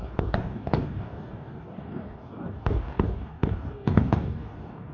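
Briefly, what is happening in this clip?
Fireworks display going off.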